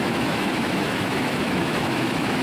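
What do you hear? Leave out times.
A small creek cascading over smooth rocks: a steady, unbroken rush of running water.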